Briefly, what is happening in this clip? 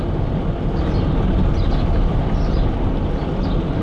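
Steady low rumble of wind and road noise from a bicycle ride.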